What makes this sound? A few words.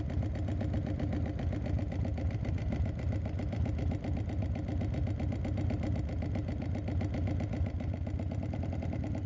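motorcycle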